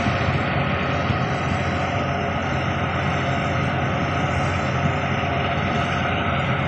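Steady mechanical drone with an even hiss and several steady hum tones, holding at one level throughout.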